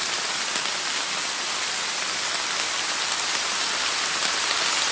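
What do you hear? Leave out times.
Steady rainfall: an even hiss of rain with faint, scattered drop ticks.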